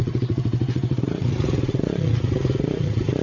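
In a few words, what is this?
motorcycle exhaust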